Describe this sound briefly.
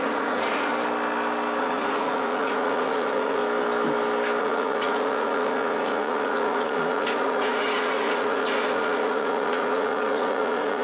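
Aquarium pump humming steadily on several fixed pitches over a soft hiss of moving water.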